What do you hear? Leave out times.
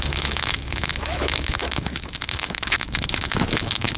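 Freshly lit wood fire of stacked split kindling crackling and popping as it catches, with many sharp irregular cracks.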